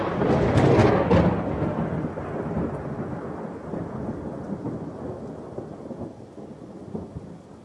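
Thunderclap: a sudden sharp crackling crack, then a long rolling rumble that slowly dies away.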